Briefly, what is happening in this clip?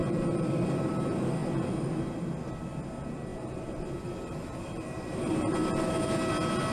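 Jet airliner noise: a steady rush with high, steady whining tones. The sound changes abruptly several times where the footage is cut.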